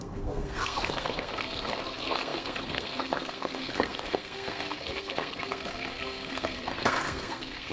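A whole boiled chicken frying in a wok of hot oil. A sudden loud sizzle about half a second in turns into steady, vigorous frying hiss and bubbling, which flares briefly louder near the end.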